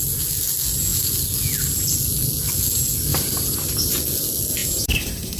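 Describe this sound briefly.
Rural outdoor ambience: a steady low rumble with birds chirping on and off, and a few light clicks.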